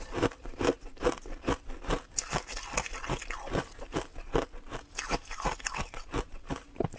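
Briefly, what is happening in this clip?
Close-miked biting and chewing of pink foam ice.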